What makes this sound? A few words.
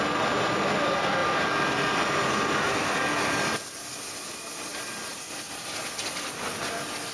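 machinery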